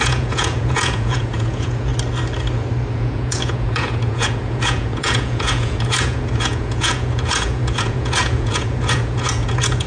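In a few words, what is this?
hex key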